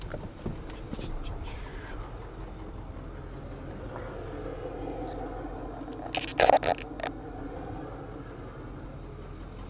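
Ford pickup tow truck's engine idling steadily, with a short cluster of loud knocks and clatters about six seconds in.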